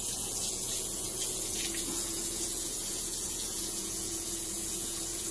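Bathroom sink tap running steadily, water pouring into the basin. A low steady tone comes in about two seconds in.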